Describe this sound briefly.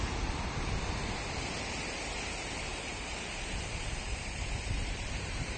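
Steady rushing noise of surf on the beach, with wind buffeting the microphone in an uneven low rumble.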